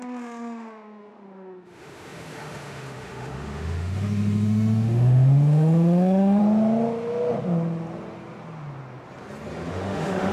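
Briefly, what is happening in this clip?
Several sports cars accelerate away one after another, giving about six loud bursts of revving. Each engine note climbs in a rising sweep and drops back at the gear changes.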